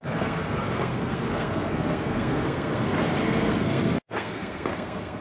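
Outdoor street ambience: a steady rushing noise like distant traffic, broken by two sudden edit cuts. After the second cut it is quieter, with a few faint ticks.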